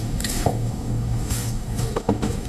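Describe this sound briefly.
Victorinox Compact Swiss Army knife being handled, with a scatter of light metal clicks and scrapes as its tools are moved.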